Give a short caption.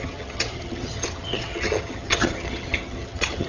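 Close-up eating sounds of a person biting and chewing soft fried bread with a sticky filling.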